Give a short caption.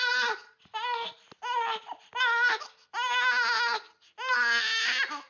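Newborn baby crying.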